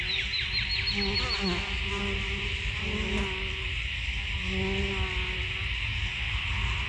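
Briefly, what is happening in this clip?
Honeybees at a hive entrance buzzing faintly as they fly in and out, a low hum that comes and goes.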